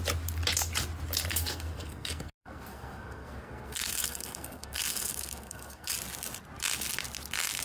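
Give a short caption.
Slime being poked, squeezed and pressed by hand, making rapid sharp pops, crackles and squelches as trapped air bursts, over a steady low hum.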